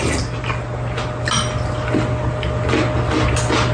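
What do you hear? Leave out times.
Metal spoon and chopsticks clinking and scraping against bowls during a meal, in scattered short clicks, over a steady low hum.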